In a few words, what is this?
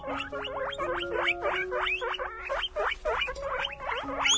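guinea pig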